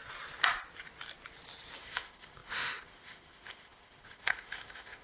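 Plastic package of soft-plastic crappie grubs being torn open: crinkling and tearing with scattered sharp little clicks.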